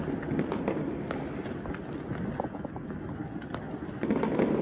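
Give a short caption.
New Year's fireworks and firecrackers going off across a city: a steady run of sharp bangs and crackling.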